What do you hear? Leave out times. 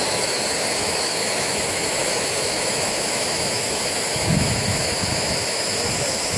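Jorge Super Gold ground fountain firework (Vulkan) burning, a steady loud rushing hiss as it sprays gold sparks.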